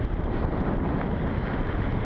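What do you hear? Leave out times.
Wind buffeting an action camera's microphone as a mountain bike rides fast along a dirt trail, over a steady rumble with small rattles from the bike and tyres on the rough ground.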